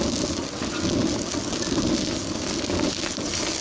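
Oak and manzanita wood fire in a Weber kettle grill crackling and hissing with a few faint sharp pops, while the flames are fanned with waves of the grill lid.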